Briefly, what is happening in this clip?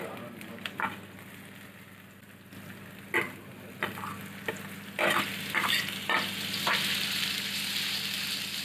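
Chopped onions frying in hot ghee in a pan, sizzling, for a dal tadka.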